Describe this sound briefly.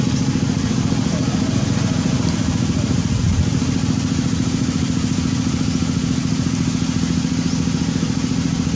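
Steady, unchanging engine hum, like an idling motor.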